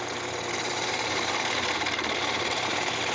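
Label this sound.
wood lathe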